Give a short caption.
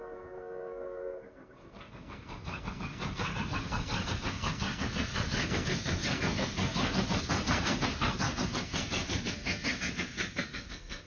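Steam train sounds: a chord-like steam whistle.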